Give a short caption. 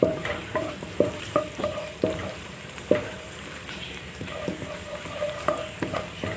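Chopped garlic sizzling in ghee in a non-stick wok, being fried to light brown.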